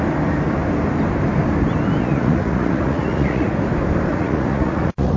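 Steady low outdoor rumble and hiss, with a few faint, wavering bird calls about one and a half to two and a half seconds in. The sound cuts out for an instant near the end.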